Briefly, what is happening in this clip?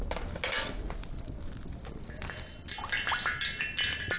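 A metal frying pan clanks a few times as it is set on its iron stand over a wood fire.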